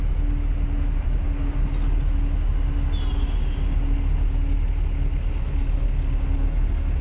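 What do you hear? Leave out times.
Mahindra Thar on the move, heard from inside its rear compartment: steady engine drone with a constant hum, along with road and wind noise.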